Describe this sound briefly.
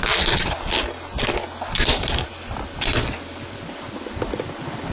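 Several short scratchy rustles and clicks from a kitten clambering over fabric upholstery right up against the microphone.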